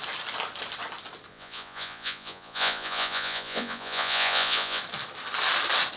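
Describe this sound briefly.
Paper and plastic wrapping crinkling and tearing as packets are unwrapped, a scratchy rustle with small clicks.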